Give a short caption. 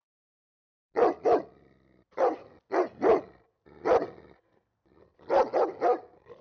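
A dog barking in short, sharp barks.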